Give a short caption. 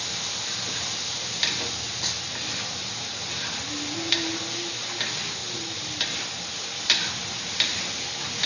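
Long beans sizzling with a steady hiss in a non-stick wok with a little liquid.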